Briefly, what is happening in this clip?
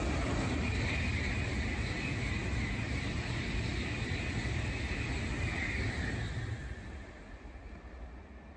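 Shinkansen bullet train passing straight through a station at speed without stopping.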